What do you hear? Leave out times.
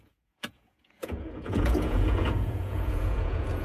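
A few light clicks.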